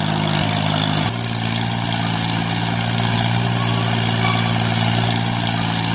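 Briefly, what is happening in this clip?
Tractor engine running with a low steady drone whose pitch shifts a few times.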